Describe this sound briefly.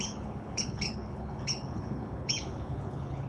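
Red-cockaded woodpeckers calling.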